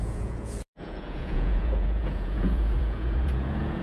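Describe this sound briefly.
Front-loader tractor engine running and revving under load while its bucket tips oats into a grain trailer.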